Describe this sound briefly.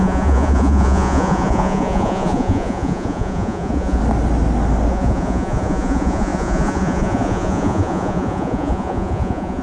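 City street traffic.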